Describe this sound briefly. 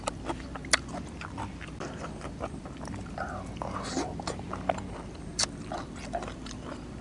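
Close-up eating sounds: a man biting and chewing crunchy raw green vegetables and salad, with many sharp crunches and mouth clicks.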